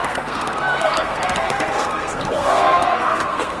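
Rugby players shouting short calls to one another during open play, picked up by pitch-side microphones, with scattered knocks and footfalls on the turf.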